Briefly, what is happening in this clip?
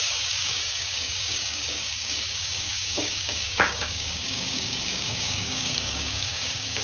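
Chopped onion, capsicum and tomato sizzling in hot oil in a wok while a wooden spatula stirs them.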